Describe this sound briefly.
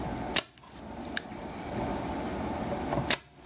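Desoldering work with a spring-loaded solder pump and soldering iron on a range-switch lug: a steady hiss broken by a few sharp clicks.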